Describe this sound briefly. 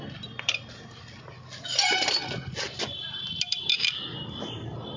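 Sharp metallic clicks and clinks as a long screwdriver is worked through a hole in a rear brake drum, metal knocking on metal.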